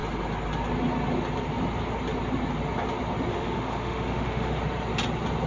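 Vehicle engine and road noise heard from inside the cab as it rolls slowly forward, a steady low hum with one short click near the end.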